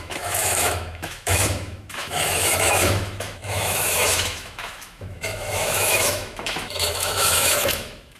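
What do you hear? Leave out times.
A drawknife shaving wood.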